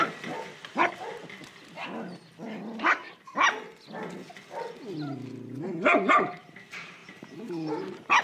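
Puppies yapping with short, high barks, again and again, with a drawn-out whine about four and a half seconds in.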